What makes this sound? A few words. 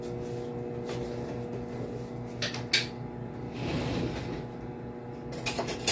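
hum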